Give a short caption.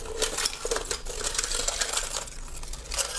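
Thin shell of balloon ice being broken apart by hand and bitten.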